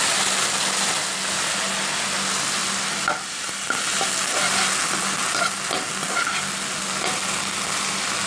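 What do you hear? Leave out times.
Chopped red onion sizzling in hot oil in a frying pan, the sizzle starting suddenly as the onion goes in and carrying on steadily.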